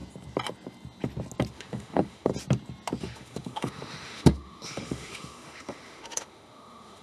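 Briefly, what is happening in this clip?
Padlocks and their plastic-bag covers being handled at the latches of a hitch-mounted cargo box: irregular metal clicks and knocks.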